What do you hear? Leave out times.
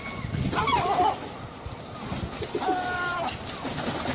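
Calls from a mixed flock of herring gulls and feral pigeons.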